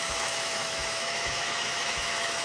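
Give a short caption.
A small benchtop belt sander runs with a steady whine while a fillet knife blade is honed against the moving belt, which has been dressed with buffing compound.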